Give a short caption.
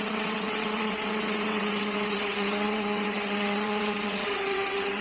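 Corded electric drill boring a hole into a wooden lid, its motor whining steadily.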